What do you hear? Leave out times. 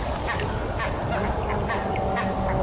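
Waterbirds calling on a lake: a busy run of many short calls.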